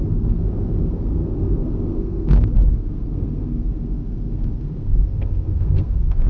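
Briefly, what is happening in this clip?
Car driving slowly on a rough, cracked and patched road, heard from inside the cabin.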